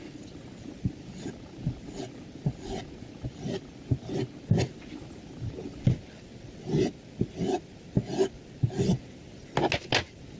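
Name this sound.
knife sharpener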